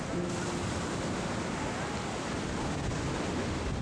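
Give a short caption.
Ocean surf washing onto a sandy beach, a steady rush of waves with wind on the microphone.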